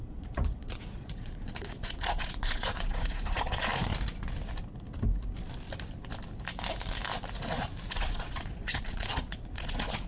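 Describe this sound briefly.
A box of trading-card packs being torn open and its foil-wrapped packs handled: irregular tearing, rustling and crinkling of cardboard and wrappers.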